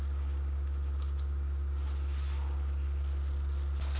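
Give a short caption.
A steady low hum throughout, with scattered rustling and crinkling as hands handle wafer-paper ruffles and a fondant skirt.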